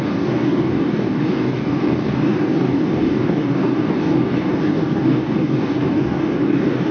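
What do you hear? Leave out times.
Steady cabin noise of a Boeing 757 in its climb after takeoff, heard inside the cabin by the wing: the Rolls-Royce jet engines and the rushing air blend into an even low rumble that does not change.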